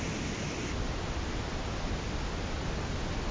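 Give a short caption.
Pink noise test signal: a steady, even rushing hiss.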